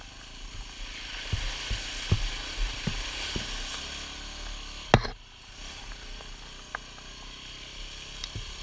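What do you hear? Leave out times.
Yamaha WR250R single-cylinder four-stroke dirt bike riding a wet, puddled trail: the engine runs steadily under stretches of hiss as the tyres go through water.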